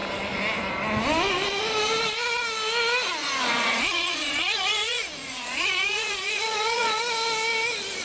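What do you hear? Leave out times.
Tamiya TNX 5.2 RC monster truck's small two-stroke nitro glow engine, a high buzzing note revving up and down over and over as the truck is driven.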